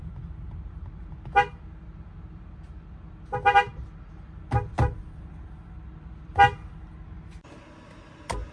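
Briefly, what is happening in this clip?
Horns of several Toyota cars and trucks, one after another, each tapped briefly: a series of short single and double toots.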